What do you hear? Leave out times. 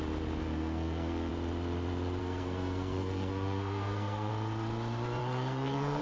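Kawasaki ZX-10R's inline-four engine through an Akrapovic full-system exhaust, under way.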